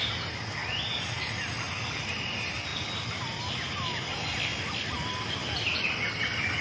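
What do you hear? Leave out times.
Rural countryside ambience: many birds chirping and calling over a steady high insect drone.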